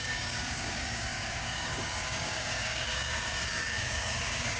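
Electric hair clippers running steadily while cutting the hair short at the back of a man's head, clipping the donor area before an FUE hair transplant.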